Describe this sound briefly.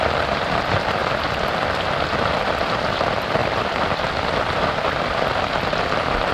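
Steady rain falling, an even, unbroken hiss of drops that neither builds nor eases.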